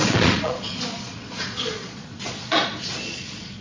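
A few sharp knocks or thumps, like a cupboard or door banging. The loudest comes about a third of a second in, and a second follows near three seconds.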